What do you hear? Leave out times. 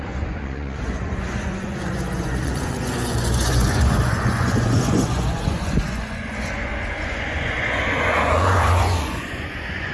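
Cessna 172 Skyhawk's piston engine and propeller droning as the light plane passes low overhead, the sound swelling and fading with its pitch sliding as it goes by.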